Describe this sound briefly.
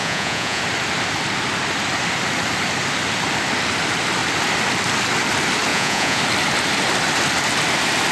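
Rushing water of a fast, rocky mountain stream.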